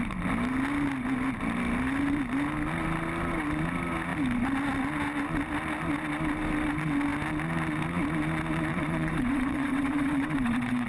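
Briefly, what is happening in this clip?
Sport quad bike (ATV) engine running under throttle on a dirt trail, its note rising and falling over and over as the rider accelerates and eases off, with steady engine and wind noise close on the mic.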